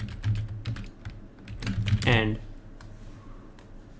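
Typing on a computer keyboard: a quick run of keystrokes through about the first two seconds, then a few scattered strokes.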